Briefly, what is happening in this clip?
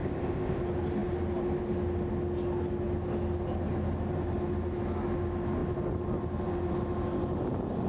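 A car ferry's engines and machinery droning steadily while under way: a constant low rumble with one steady tone held above it.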